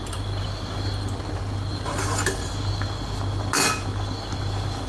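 A metal ladle clinks sharply once against a steel cooking pot of dal, about two thirds of the way in, after a brief scrape. A steady low hum runs underneath.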